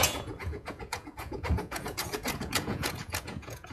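A block of Parmigiano Reggiano grated on a metal box grater: quick, even rasping strokes several times a second, after a single sharp knock right at the start.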